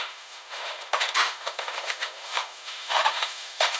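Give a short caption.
Clear plastic film crinkling and tearing, with rustling from the cardboard box, as a boxed pack of sliced beef is opened and unwrapped.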